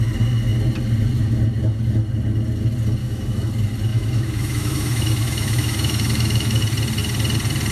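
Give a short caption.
Ford 4.6 two-valve V8 of a Mustang GT running steadily on first start-up after new camshafts, with steady high metallic tones over the low engine note: the metal chafing noise that the owner puts down to starting the cams with motor oil instead of assembly lube.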